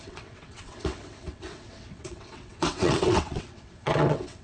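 Cardboard shipping box being opened and handled: light scratching and tapping, then two louder rustling, crinkling bursts of cardboard and packing, about three and four seconds in.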